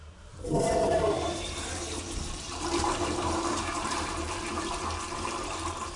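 American Standard Afwall toilet flushing: a sudden rush of water about half a second in, then steady flowing. Its replacement low-consumption (LC) flush valve leaves the flush without the pressure to swirl counterclockwise as an Afwall normally does.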